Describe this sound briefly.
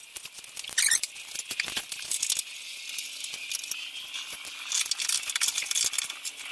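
Hand tools working the rear bumper bolts of a Volkswagen split-window bus.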